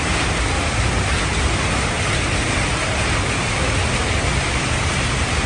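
Fabric foil printing machine running: a steady, even noise with no distinct rhythm, tone or knocks.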